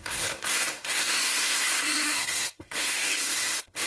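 Battery-powered drill boring a hole through aluminum sheet, guided by the bolt hole of a clamped bearing plate. After a few short starts it runs at a steady whine as the bit cuts, stopping briefly twice and starting again.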